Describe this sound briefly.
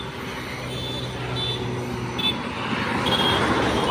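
Road traffic going by: vehicle engines running and tyre noise, with short high-pitched tones sounding a few times.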